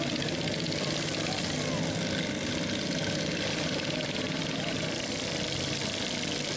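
Several riding lawn mower engines running together in a steady, overlapping drone as the mowers drive around a muddy arena.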